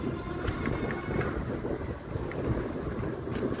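Wind rushing over the microphone of a camera on a moving bicycle, with the low rumble of the bike rolling along a paved trail.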